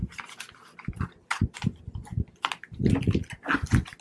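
Clear plastic cash envelope with bills inside being handled: irregular crinkling and rustling of the vinyl, with a few soft bumps against the desk, the loudest near the start and around three seconds in.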